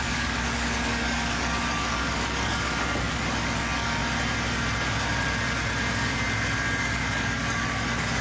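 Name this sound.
RC truck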